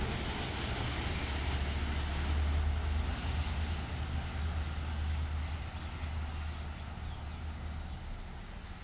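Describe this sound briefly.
Truck engine rumbling at close range over street traffic noise.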